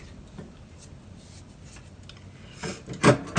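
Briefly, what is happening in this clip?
Metal kitchenware clattering in a stainless steel sink: a roasting tray and utensils knock and clink while a raw pig's head is handled on the tray, with small clicks throughout and a few sharp knocks.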